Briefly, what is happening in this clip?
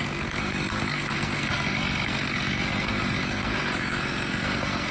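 Stihl MS 881 two-stroke chainsaw on an Alaskan-style chainsaw mill.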